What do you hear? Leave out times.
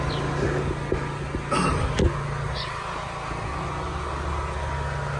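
Handling noise from a phone moved through a papaya plant.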